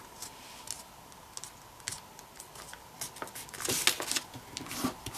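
Thin origami paper (kami) being folded and creased by hand: faint crinkles and small taps, becoming louder and busier about three and a half seconds in.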